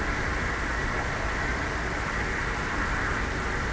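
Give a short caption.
Steady hum and hiss of indoor ice-rink ambience, with a low rumble and no distinct puck, stick or skate sounds standing out.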